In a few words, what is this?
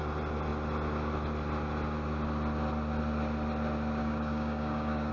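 motorboat engine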